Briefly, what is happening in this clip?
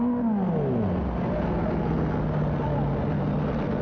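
Kawasaki Z900 inline-four engine at speed.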